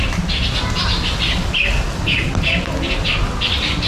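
Birds chirping in quick, repeated bursts of high calls, with a single sharp click about two and a half seconds in.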